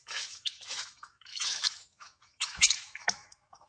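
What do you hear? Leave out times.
Close crunching and chewing: irregular crisp crackles.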